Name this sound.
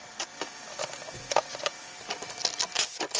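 impact wrench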